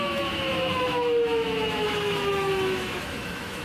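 Metro Trains Melbourne X'trapolis electric train passing, its traction motors giving a whine of several tones that falls steadily in pitch over a rumble of wheels on rails. The whine is loudest in the middle and fades out about three seconds in.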